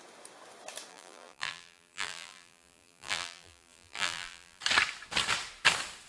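Footsteps crunching and rustling through ferns and undergrowth on an overgrown portage trail, starting about one and a half seconds in and coming quicker and louder toward the end. Before them there is a faint steady hiss.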